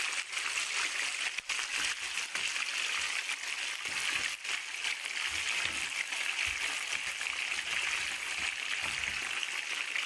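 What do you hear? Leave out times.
A few scattered clicks and knocks of handling.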